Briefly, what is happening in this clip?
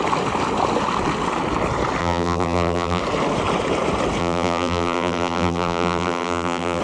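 Water gushing steadily from a pipe outlet into a pond, a continuous splashing pour.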